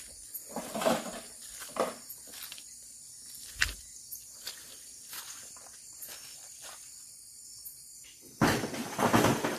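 Soft, irregular footsteps on a wet dirt road, with a steady high chirring of crickets behind. A louder noisy burst of about a second comes near the end.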